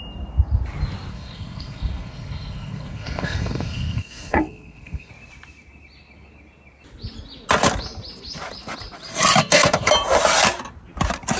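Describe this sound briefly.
Scattered sharp clinks and knocks.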